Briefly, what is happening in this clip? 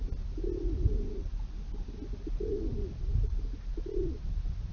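Feral rock pigeons cooing.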